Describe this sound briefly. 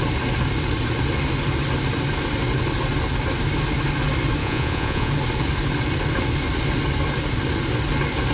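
Rheem gas furnace running with its burners firing and inducer motor turning: a steady low rumble that holds even throughout.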